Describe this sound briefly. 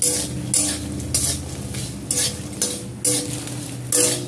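Metal spatula scraping and knocking against a metal kadai as fox nuts (makhana) are stirred in hot oil.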